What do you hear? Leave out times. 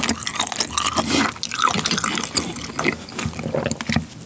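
Close-miked eating of pork belly kimchi stew: wet chewing, slurping and mouth sounds, with spoon scrapes against the bowls.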